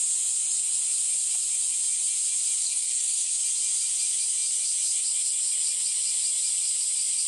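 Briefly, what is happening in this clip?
Continuous high-pitched insect chorus, a steady shrill buzz with a fast, even pulse.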